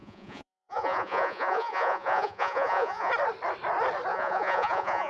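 Several dogs barking, yelping and whining all at once, starting abruptly about half a second in, with wavering whines mixed among the barks.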